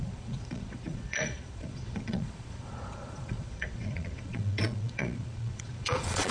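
Scattered metal clicks and taps as a lathe chuck's jaws are adjusted and tightened with a chuck key, with one sharp click about a second in. Over the last two seconds a steady low hum and a rushing noise come in.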